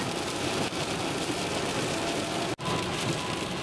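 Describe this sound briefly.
Steady hiss of rain and tyres on a wet highway, heard from inside a moving car.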